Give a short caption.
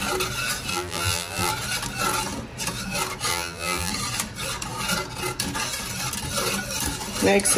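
Wire whisk stirring milk and cook-and-serve pudding mix in a metal pot, its wires scraping and lightly ticking against the pot's bottom and sides without a break. The mixture is whisked constantly as it heats on the burner so it does not scorch or clump.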